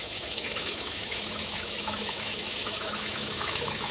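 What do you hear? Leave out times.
Tap water pouring in a steady stream into a water-filled metal pot in a sink, splashing on the surface.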